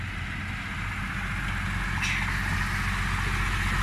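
Heavy vehicle's engine running steadily and growing slightly louder, with a brief high-pitched sound about two seconds in.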